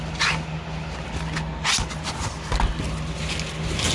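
Plastic Blu-ray cases being handled: a few sharp clicks, the loudest about two seconds in, then soft rustling near the end, over a steady low hum.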